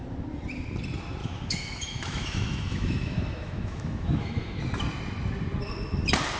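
Badminton rally: several sharp racket strikes on the shuttlecock, the loudest about six seconds in, with short high squeaks from court shoes on the floor. A steady low rumble from the hall runs underneath.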